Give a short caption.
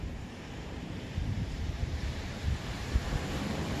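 Wind buffeting the microphone over the steady wash of ocean surf.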